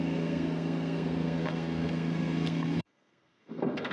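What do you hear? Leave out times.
A compact tractor's engine runs at one steady speed.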